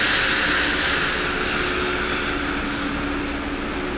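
A long audible exhale, a breathy hiss that fades out over about two seconds, part of slow deep breathing while holding a stretch. A faint steady hum lies underneath.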